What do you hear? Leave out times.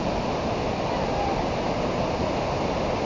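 Iguazú Falls' large cascades pouring down: a steady, dense rush of falling water.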